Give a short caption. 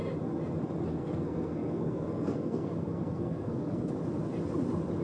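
Cabin sound of a KiHa 40 diesel railcar running at about 30 km/h and slowly losing speed: a steady low rumble of the underfloor diesel engine and the wheels on the rails.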